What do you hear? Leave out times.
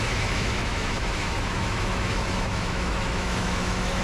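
Spec Miata race car's four-cylinder engine running hard at racing speed, its pitch changing several times as the revs climb and drop through the gears. A steady rush of road and wind noise runs underneath.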